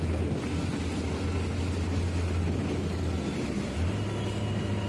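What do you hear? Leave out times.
Backhoe loader's diesel engine running steadily with a low, continuous hum while the machine works mud with its front loader bucket.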